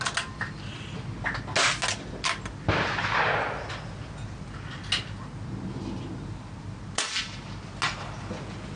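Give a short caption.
Air Arms S410 carbine, a pre-charged pneumatic air rifle, being shot and handled: a series of sharp cracks and clicks.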